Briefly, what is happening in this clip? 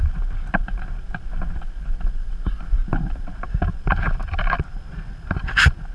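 Climber's hands, shoes and clipped gear scuffing, scraping and knocking against granite, heard close up over a low rumble of wind on the helmet-camera microphone.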